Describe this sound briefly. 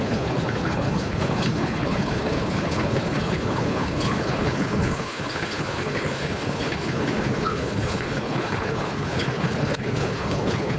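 Grain hopper wagons of a long wheat train rolling past, wheels clattering steadily on the rails.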